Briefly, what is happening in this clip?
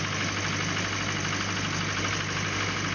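Mahindra 475 tractor's diesel engine running steadily while the tractor drives along, heard from on board just behind the upright exhaust stack.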